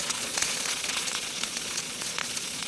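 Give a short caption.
Butter and onions sizzling steadily in an enamelled cast-iron pot, with scattered crackles.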